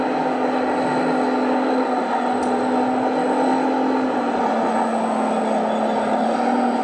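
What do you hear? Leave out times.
1/14-scale RC Komatsu D65PX bulldozer working soil, its sound module playing a diesel-engine sound along with the hum of its drive.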